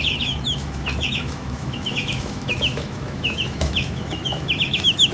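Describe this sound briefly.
A flock of eleven-day-old broiler chicks peeping continuously in quick runs of short, high notes.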